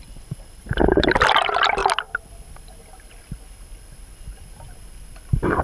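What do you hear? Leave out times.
Underwater bubbling and gurgling of air bubbles rising past the camera, heard underwater.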